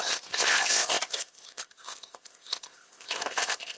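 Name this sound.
foil wrapper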